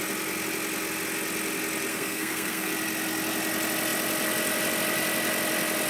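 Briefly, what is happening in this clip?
Volkswagen 1.8T turbocharged four-cylinder engine idling steadily on a cold start.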